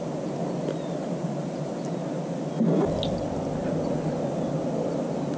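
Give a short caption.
Steady low outdoor background noise of wind and water at the shore.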